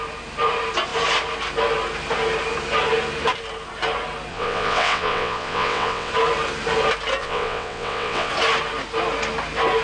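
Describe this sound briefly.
Inside a steam locomotive's cab: steady steam hiss and running noise, with irregular sharp scrapes and clanks as coal is shovelled into the firebox.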